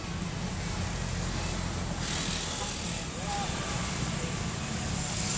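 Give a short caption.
Street traffic at close range.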